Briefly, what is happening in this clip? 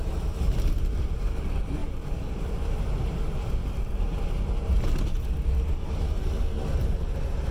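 Steady low road rumble and wind noise inside the cabin of a moving vehicle at highway speed.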